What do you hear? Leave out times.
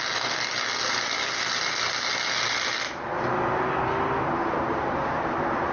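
Wire-feed welder arc crackling in two bursts.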